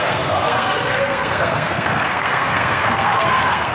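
Sounds of a basketball game in play: a ball bouncing on a wooden court, with players and spectators calling out throughout.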